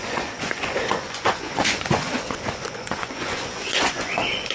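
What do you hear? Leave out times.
Footsteps on a dirt path covered in dry leaves: irregular soft crunches and scuffs.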